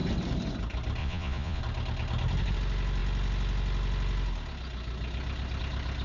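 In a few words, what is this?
diesel engine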